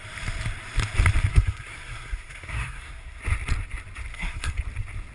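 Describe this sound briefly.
Wind buffeting the microphone of a camera worn by a rider descending through deep powder snow, over a steady hiss of sliding through the snow.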